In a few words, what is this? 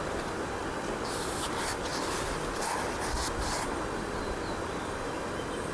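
book pages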